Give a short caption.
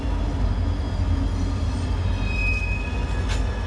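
Freight train rolling slowly past, tank cars with short wheel squeals and clicks over the rails.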